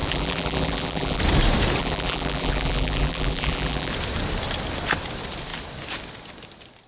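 Crickets chirping in a steady pulsing rhythm, about three chirps a second, with a few faint clicks; the chirping fades out near the end.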